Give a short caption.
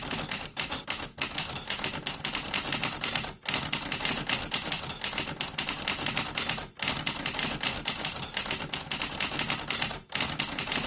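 Typewriter keys clacking in rapid, continuous typing.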